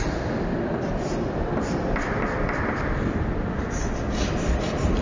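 Chalk scraping on a chalkboard in a few short strokes as a line is drawn, over a steady background hiss.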